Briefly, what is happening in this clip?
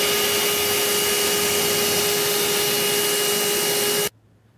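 Shop vacuum running steadily with a constant whine, clearing metal chips from a freshly cut hole in a fuel tank.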